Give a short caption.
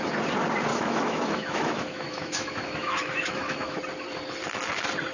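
Chickens clucking over a steady hum.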